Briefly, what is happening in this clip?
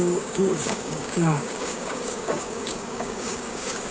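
Honeybees buzzing steadily in numbers around the hive, disturbed after being shaken off their combs.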